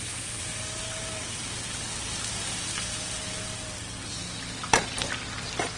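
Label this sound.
frying eggs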